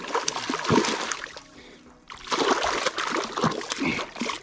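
A hooked trout thrashing and splashing in shallow water at the shore's edge, in two bouts with a short lull about two seconds in.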